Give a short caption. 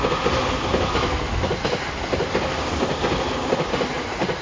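Electric trains passing at speed, wheels clattering over the rail joints.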